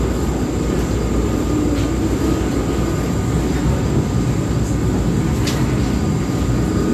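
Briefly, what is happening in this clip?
Steady low rumble of airport apron and aircraft noise, heard from inside the terminal through the glass.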